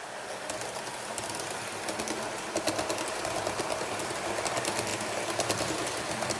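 HO scale model train, a Piko Mat '56 electric multiple unit, running on the track: wheels clicking over rail joints over a motor hum. It grows louder and busier from about three seconds in as the train passes close.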